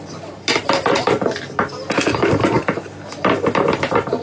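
Baklava dough being handled and rolled out with a long thin wooden rolling pin on a floured table: runs of quick knocks and rubbing, starting about a second in and again about three and a half seconds in.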